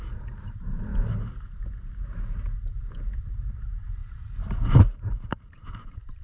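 Sea water sloshing and splashing around a microphone at the surface, the camera dipping in and out of the water, with one louder splash about five seconds in.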